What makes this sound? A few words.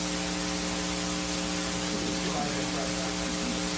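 mains hum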